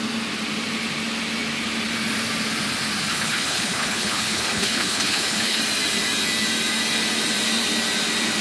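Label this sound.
CNC machining center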